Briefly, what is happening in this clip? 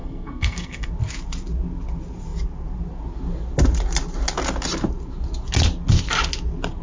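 Foil Pokémon booster pack wrappers torn open and crinkled, and trading cards handled and flicked through. Scattered sharp clicks.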